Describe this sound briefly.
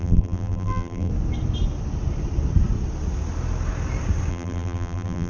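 Wind buffeting the microphone on a moving motorbike, over road and engine noise.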